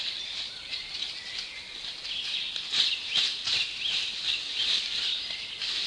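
Many songbirds singing at once, a dense overlapping chorus of chirps and trills, with a few short soft clicks or crackles about halfway through.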